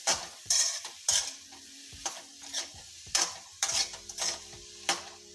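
A steel spoon stirring and scraping chopped ridge gourd, tomato and onion around a non-stick kadai as they fry, with about nine sharp scrapes and knocks against the pan.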